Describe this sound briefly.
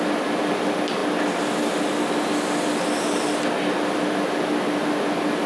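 Steady whirring of cooling fans with a constant low hum tone underneath, even and unchanging throughout.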